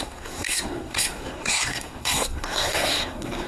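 Eating utensils tapping and scraping against a bowl as noodles are stirred: about five sharp clicks in the first two seconds, then a longer scrape around three seconds in.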